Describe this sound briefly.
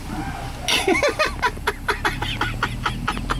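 A person laughing hard.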